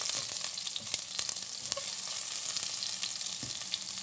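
Onions, garlic, ginger, bay leaves and star anise sizzling and crackling in hot oil in a pot as they are sautéed, stirred with a silicone spatula. There is a low thud right at the start.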